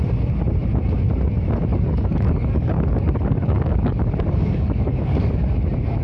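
Wind buffeting a phone's microphone at an open window of a moving passenger train, over the train's steady running rumble.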